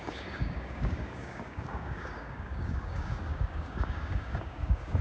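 Footsteps of a person walking steadily on a paved street, soft thumps at a walking pace over a low outdoor background hum.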